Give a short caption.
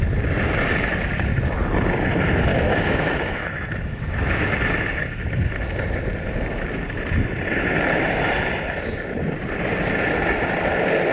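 Skis carving turns on packed snow.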